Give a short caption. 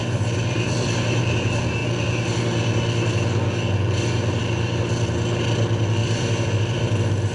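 Towboat's inboard engine running at a steady speed under load, a constant low drone, with the rushing water of its wake.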